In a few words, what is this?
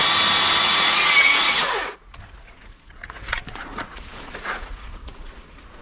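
chainsaw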